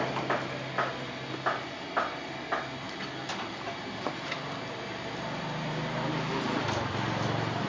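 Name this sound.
ratchet wrench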